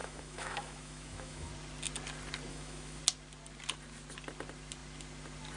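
Hot glue gun being worked by hand: scattered faint clicks and small plastic taps, with one sharper click about three seconds in, under a steady low hum.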